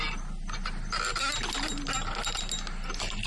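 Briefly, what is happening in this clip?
A hooked Oscar cichlid being reeled in on a spinning reel, with the reel winding and clicking.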